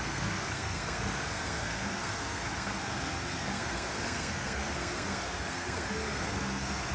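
Man-made waterfall pouring over rockwork into a pool: a steady, unbroken rush of falling water.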